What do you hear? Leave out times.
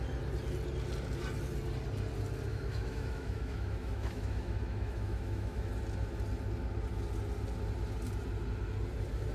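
A large engine running steadily with a low rumble, with asphalt rakes scraping through loose hot-mix asphalt.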